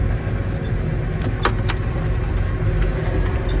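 John Deere 8330 tractor's six-cylinder diesel running steadily at low idle, heard from inside the cab while the transmission's air-purge calibration runs. A few sharp clicks come about one and a half seconds in.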